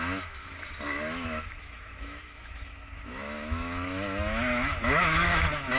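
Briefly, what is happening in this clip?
Enduro motorcycle engine heard from the rider's helmet, revving up and falling back over and over as it works across rough terrain.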